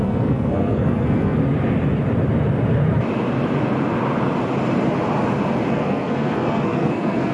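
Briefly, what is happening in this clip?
Jet airliner engine noise throughout. First the low rumble of a three-engined jet airliner climbing away.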